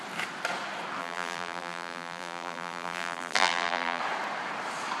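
Ice skate blades scraping and gliding over rink ice, with a few sharp hockey-stick taps on the puck near the start. About three and a half seconds in there is a sudden louder scrape, like a hard carve or stop on the blades.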